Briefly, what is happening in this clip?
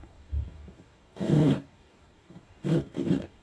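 A thin saw blade cutting through a carbon fibre tube, in short back-and-forth strokes, some in quick pairs, with brief pauses between them.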